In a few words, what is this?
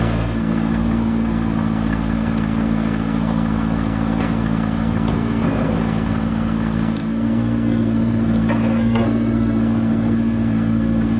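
car engine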